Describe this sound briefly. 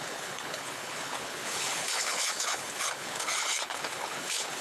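Steady rain falling throughout.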